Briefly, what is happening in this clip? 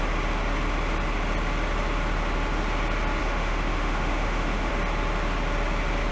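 Diesel locomotive engine running with a steady low drone.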